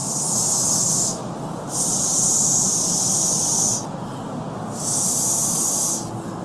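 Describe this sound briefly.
Three hissing puffs blown through a Bark Art blow pen, a mouth-blown airbrush marker spraying colour onto a dog's coat.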